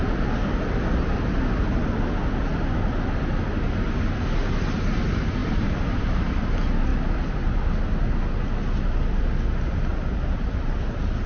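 Steady city street traffic noise, an even low rumble of passing vehicles with no single standout event.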